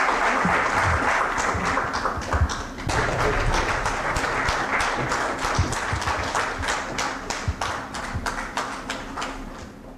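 Audience applauding: dense clapping at first, thinning to separate claps that fade away near the end.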